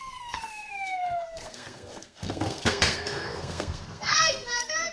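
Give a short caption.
A siren sound with two slow wails, each rising quickly, holding.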